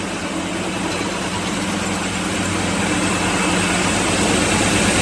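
Metal lathe running, spinning a diesel pump camshaft: a steady machine hum with an even hiss over it, slowly growing louder.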